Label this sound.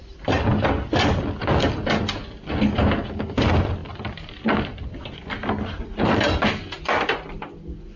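knocks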